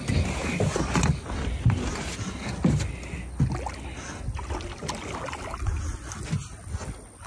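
Water sloshing against a small fishing boat's hull with irregular knocks, and two sharp thumps about one and a half and two and a half seconds in.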